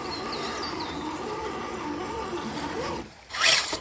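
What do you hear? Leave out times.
RC crawler's electric motor and drivetrain whining, the pitch rising and falling as the throttle changes.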